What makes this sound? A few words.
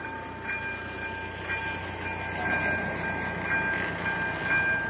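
crossing bell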